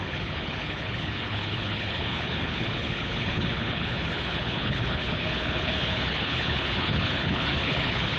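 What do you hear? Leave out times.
Steady rushing noise of a vehicle driving on a wet road in the rain, tyre hiss and wind mixed together, with a few low thumps of wind buffeting the microphone.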